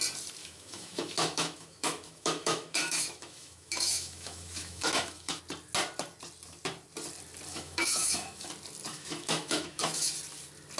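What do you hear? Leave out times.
A metal spoon stirs and scrapes onion-tomato masala frying in a stainless steel pot, with frequent irregular clinks against the pot over a steady sizzle.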